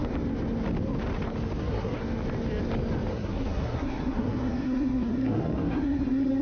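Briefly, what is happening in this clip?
Jet ski engine running steadily under way.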